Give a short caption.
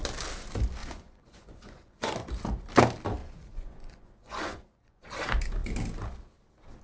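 Plastic shrink wrap being torn off a sealed trading card hobby box and crinkled by hand, in short irregular bursts of ripping and rustling.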